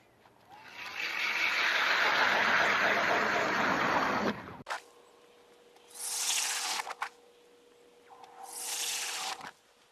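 Battery-powered ice auger drilling test holes through about 10 inches of lake ice. A long rushing burst about half a second in cuts off sharply. Then comes a steady hum with two shorter bursts of drilling.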